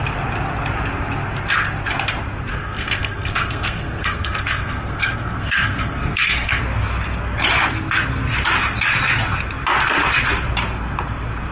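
Irregular clicks and knocks of a washing machine's plastic control-panel housing and circuit board being handled and pressed together, sparse at first and coming thick and fast in the second half, with the sharpest knocks near the middle and about ten seconds in.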